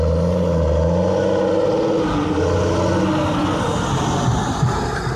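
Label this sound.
tractor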